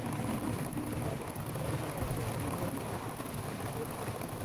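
HO scale model passenger train rolling past close by: a steady whir of small metal wheels running on the track.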